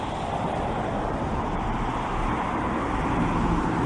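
Steady road traffic: cars driving past on a street, with a low engine hum joining in the second half.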